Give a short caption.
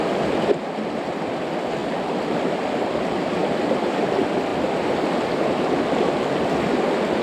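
Fast, shallow rocky river rushing over rapids: a steady, even rush of water.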